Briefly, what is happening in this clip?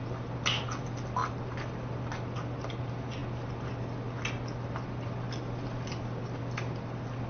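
Close-miked eating of homemade hard-shell beef and steak tacos: scattered sharp crunches as the shells are bitten and broken, with wet chewing between them.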